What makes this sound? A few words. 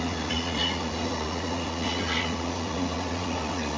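crane engine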